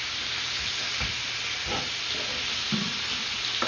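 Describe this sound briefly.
Food sizzling steadily on a grill pan over a portable gas burner, with occasional light clicks of utensils against the pan and dishes.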